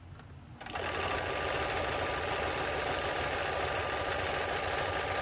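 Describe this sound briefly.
Montgomery Ward J1460 sewing machine running at a steady speed, sewing a zigzag stitch through flannel.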